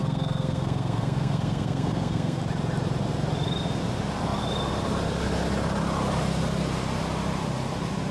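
Motor vehicle engine running, a low pulsing hum that slowly fades, with a brief swell about five to six seconds in. Short high chirps sound now and then over it.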